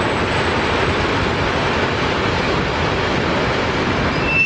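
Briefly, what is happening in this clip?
Freight train of tank wagons rolling past with a steady noise of wheels on rail.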